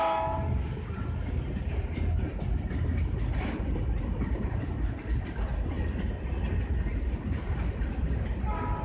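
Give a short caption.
Long freight train of empty grain hopper cars rolling past, with a steady rumble and wheels clicking over rail joints. Short horn blasts come from the EMD GT22CW locomotive up ahead.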